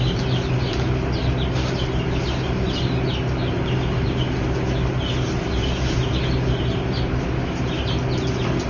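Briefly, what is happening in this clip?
A flock of young chicks peeping constantly in a brooder: many short, high chirps overlapping throughout, over a steady low hum, with occasional short clicks.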